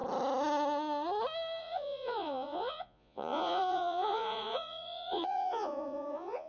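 A chihuahua–basenji mix dog crying in two long, howl-like whines that waver up and down in pitch, with a short break about two and a half seconds in.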